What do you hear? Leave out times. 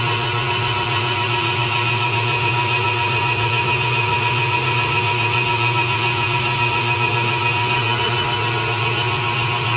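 A steady electrical hum made of many fixed tones, unchanging in level.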